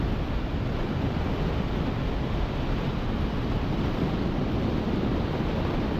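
Steady wind rush over the microphone, with road noise beneath it, from a motorcycle riding at about 95 km/h.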